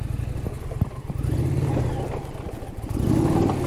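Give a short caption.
Indian Challenger's V-twin engine running under load on a rough dirt track.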